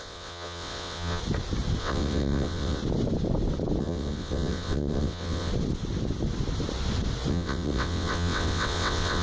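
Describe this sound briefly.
Wooden spoon stirring a thick, syrupy apple wine must in a plastic bucket: irregular sloshing and swishing strokes, with wind buffeting the microphone.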